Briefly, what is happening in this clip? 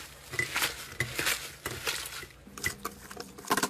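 Hands squeezing slime in a glass bowl: a quieter run of wet clicks and pops first.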